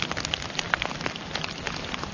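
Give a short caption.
Water drops pattering on leaves and leaf litter: a dense, irregular patter of small ticks over a soft hiss.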